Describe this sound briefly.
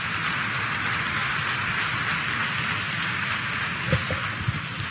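Audience applauding.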